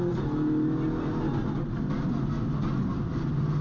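A MINI rally car's engine at full effort, heard from inside the cockpit, its pitch rising and falling as the car accelerates and slows on a special stage.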